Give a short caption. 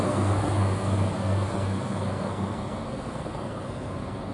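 Class 142 Pacer diesel railbus pulling away. Its underfloor diesel engine runs with a steady low note.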